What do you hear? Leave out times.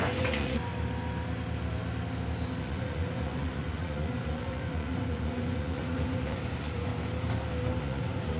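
Caterpillar 340D2 L hydraulic excavator's diesel engine running steadily under working load, with a steady, slightly wavering whine over it. A few sharp knocks stand out.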